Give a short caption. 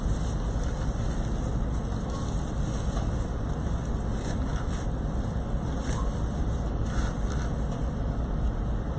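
Steady low room hum with a few faint rustles and crinkles of ribbon and deco mesh being handled.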